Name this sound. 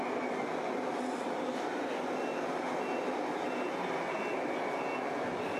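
reversing beeper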